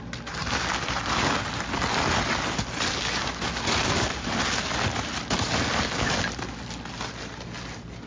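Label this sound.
plastic bag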